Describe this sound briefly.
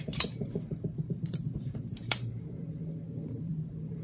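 Small metal parts being handled on a tabletop: a Benchmade Bugout folding knife and a small screwdriver.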